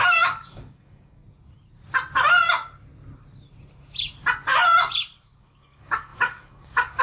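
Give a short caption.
Domestic chickens calling.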